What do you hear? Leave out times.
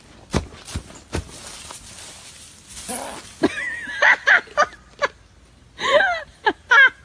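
A few soft knocks.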